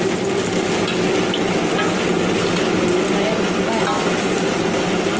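Food frying in hot oil in a pan, a steady sizzle.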